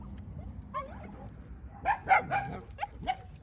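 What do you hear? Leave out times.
Belgian Malinois puppies barking in play.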